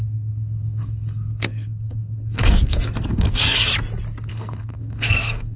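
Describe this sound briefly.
A steady low electric hum from a bass boat's onboard electric motor.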